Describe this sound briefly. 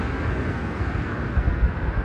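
Steady rushing wind, with low gusts buffeting the microphone now and then.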